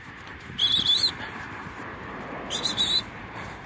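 Sheepdog handler's whistle: two short high whistle blasts about two seconds apart, each with a bend in pitch, used as commands to a working border collie.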